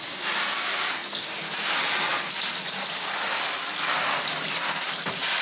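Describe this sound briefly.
Shower water spraying onto potted houseplants and into a bathtub, hosing the dust off their leaves: a continuous hiss of running water.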